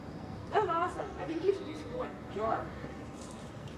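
A person's voice in a few short, unworded vocal sounds, about a second in and again near three seconds, over steady outdoor background noise.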